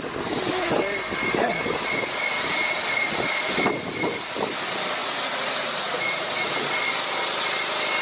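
Wind and city traffic noise on the open top deck of a moving double-decker tour bus: a steady rushing hiss with a faint high tone that comes and goes.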